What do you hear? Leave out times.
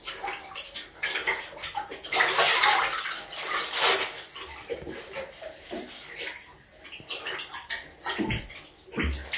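Water sloshing and splashing in a clogged toilet bowl as it is pumped by hand to clear the blockage. It comes in irregular strokes.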